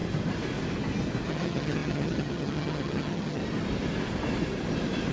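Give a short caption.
Freight train of empty flatcars rolling past.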